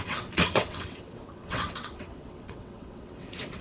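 A box of chocolates being handled: short crinkling rustles of its plastic tray as chocolates are picked out, several times over.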